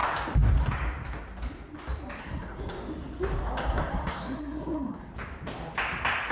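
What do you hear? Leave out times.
Table tennis ball clicking off paddles and table in a rally.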